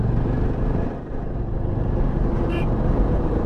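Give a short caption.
Motorcycle engine running steadily at cruising speed under a wash of wind and road noise, heard from the rider's camera.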